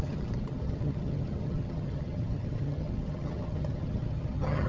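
Steady low rumble of cabin noise inside a four-engined Airbus A380 on final approach: engine and airflow noise heard from a passenger seat, with a faint steady hum above it. A brief short sound comes near the end.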